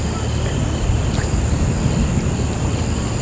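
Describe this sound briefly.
Shallow river water lapping and moving over the bed.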